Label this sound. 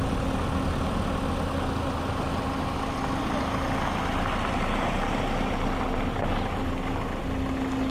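traffic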